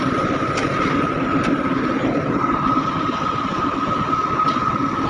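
A steady machine drone with a constant whine, and a few sharp scrapes of a hoe or shovel biting into gravel, about a second apart at first.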